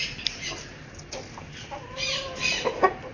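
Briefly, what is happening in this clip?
A rooster crowing.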